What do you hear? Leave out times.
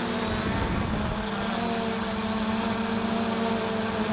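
DJI F450 Flamewheel quadcopter's electric motors and propellers running in flight on 3S batteries, heard from the camera on board: a loud steady buzz with several higher tones that waver as the motors change speed.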